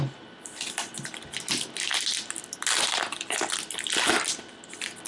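A foil baseball card pack wrapper being torn open and crumpled, in crackling bursts loudest about three and a half and nearly four and a half seconds in. Right at the start come two soft knocks of cards being set down on a wooden table.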